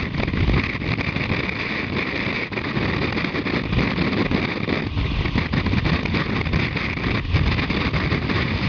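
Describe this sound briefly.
Typhoon wind blasting across the camera microphone.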